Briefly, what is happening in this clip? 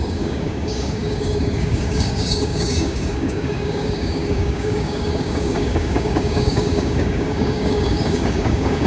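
Tank cars of a freight train rolling past: a steady rumble of steel wheels on rail, with regular clatter over rail joints and a faint steady wheel squeal.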